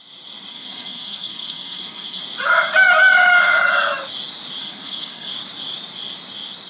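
A rooster crows once, about two and a half seconds in, over a steady, pulsing high trill of insects.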